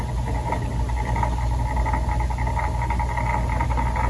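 Motorised display turntable running: a faint, steady hum with a thin whine.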